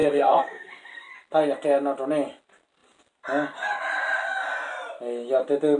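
Rooster crowing. The longest, hoarsest crow starts about halfway through and lasts nearly two seconds, with shorter calls before it.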